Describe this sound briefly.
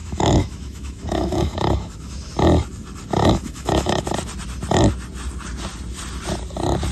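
Kunekune pig giving short, scattered grunts while lying down and being rubbed.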